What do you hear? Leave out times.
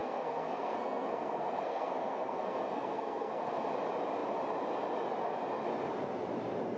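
Diesel-hauled passenger train running through the station without stopping.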